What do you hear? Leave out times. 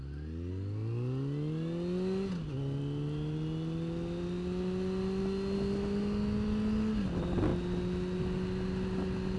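Motorcycle engine pulling away from a stop.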